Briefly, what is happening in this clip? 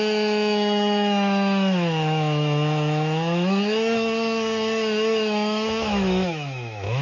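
Husqvarna two-stroke chainsaw running and cutting into wood, its engine held at high revs with small surges.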